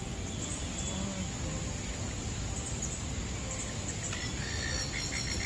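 Steady low outdoor rumble, and from about four seconds in a quick run of short, evenly repeated high chirps.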